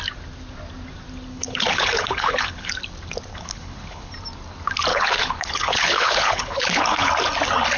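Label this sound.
water splashing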